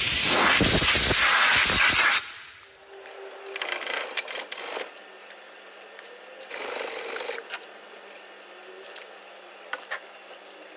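A loud rushing noise for nearly three seconds at the start, cutting off suddenly. Then a hand wire brush scrubs the rusty brake caliper carrier clamped in a vise in short scratchy stretches, and brake cleaner is sprayed on it, with a few light clicks near the end.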